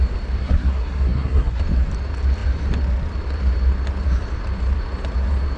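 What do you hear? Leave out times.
Steady low wind rumble on a cyclist's action-camera microphone.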